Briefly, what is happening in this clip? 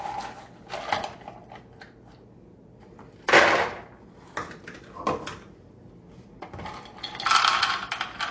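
Almonds poured from a can into a plastic measuring cup and tipped into a plastic mixing bowl: irregular rattling clatters of nuts on plastic.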